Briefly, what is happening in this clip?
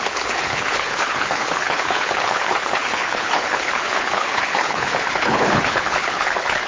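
A large audience applauding.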